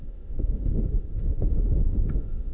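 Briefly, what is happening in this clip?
Wind buffeting the microphone of a body-mounted camera high on an exposed structure: an uneven low rumble that swells and eases, with a few faint rustles and knocks from gloves and harness gear.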